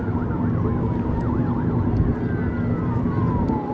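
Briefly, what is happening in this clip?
Sirens from the marine police boats.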